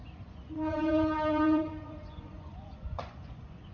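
Air horn of the KiHa 183 diesel railcar set sounding one steady blast of a little over a second. A single sharp click follows near the end.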